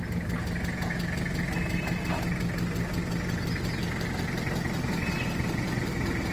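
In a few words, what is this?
car engine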